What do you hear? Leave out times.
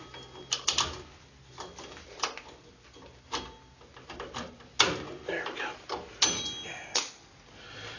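Scattered sharp metallic clicks and clacks, several with a brief ring, as rear drum brake hardware is handled: locking pliers are worked off the self-adjuster spring and lever, and the steel shoes and springs knock into place.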